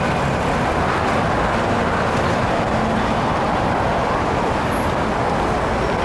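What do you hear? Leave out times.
Steady city street traffic noise, with cars and a bus passing.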